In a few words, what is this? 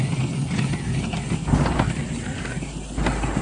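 steam engine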